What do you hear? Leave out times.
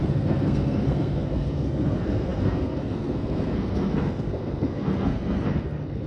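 Metra diesel commuter train passing close by.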